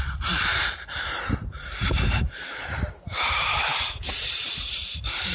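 Heavy, rapid breathing close to the microphone, a rushing in-and-out hiss about once a second. This is the labored breathing of someone short of breath in the thin air at 15,500 feet.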